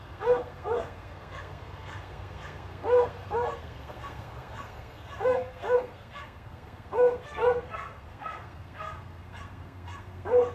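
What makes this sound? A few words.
dog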